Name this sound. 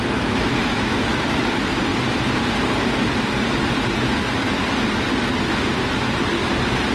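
rumbling noise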